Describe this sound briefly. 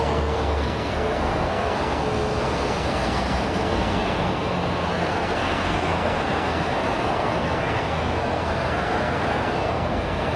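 Continuous freeway traffic noise from many cars and trucks passing at speed, steady throughout.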